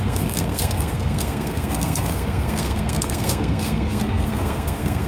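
Fingers pressing and smoothing a thin sheet of air-dry clay on wax paper: irregular light crackles and ticks of the paper, over a low steady rumble.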